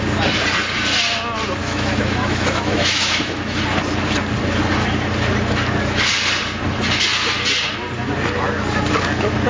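Clothing and plastic bags rustling and crinkling as they are hurriedly stuffed into a duffel bag, in four short bursts, over a steady low hum and faint voices.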